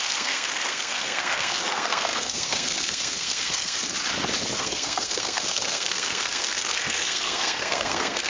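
Plastic sled scraping along icy, crusted snow, a steady rough hiss with small crackles, mixed with the crunch of running feet.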